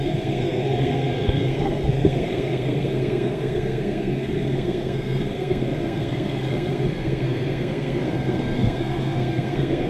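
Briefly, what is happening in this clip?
Steady muffled underwater rush with a low hum, as heard through an underwater camera housing.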